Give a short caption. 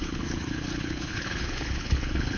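Dirt bike engine running while riding off-road.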